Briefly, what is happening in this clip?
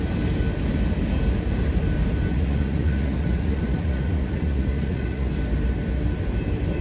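Freight train of covered hopper cars rolling past at a grade crossing, its wheels giving a steady loud rumble on the rails.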